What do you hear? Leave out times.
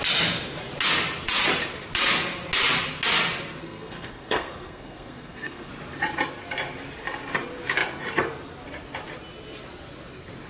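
A ceramic floor tile being tapped down into its mortar bed with a hand tool.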